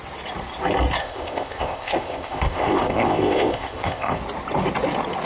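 Irregular clicking and knocking from a sailboat's deck hardware and rigging, a few sharp knocks about a second apart over a steady rush of wind and water.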